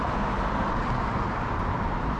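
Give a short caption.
Road traffic: cars passing one after another, their tyre and engine noise swelling and fading several times over a continuous hum of traffic.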